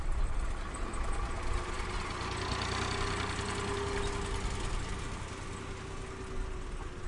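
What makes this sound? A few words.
tractor engine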